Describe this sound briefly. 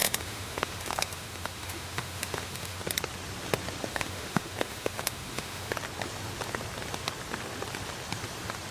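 Rain falling on a silnylon poncho tarp overhead: a steady hiss with many irregular sharp ticks of single drops.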